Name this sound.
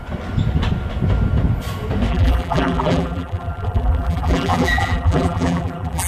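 train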